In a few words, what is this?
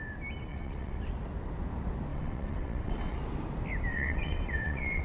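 bird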